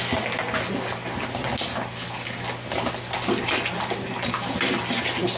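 English bulldog puppy shuffling and nosing about on blankets, with rustling and scattered soft clicks over a steady low hum. The sound cuts off abruptly near the end.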